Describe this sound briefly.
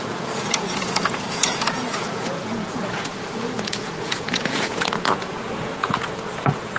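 A mass of honeybees buzzing in a low steady hum, with scattered sharp clicks and knocks from handling.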